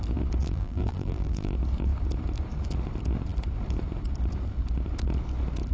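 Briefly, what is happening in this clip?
Wind rumbling on the microphone of a camera mounted on a moving motorcycle in the rain, with raindrops crackling against the camera over the road noise.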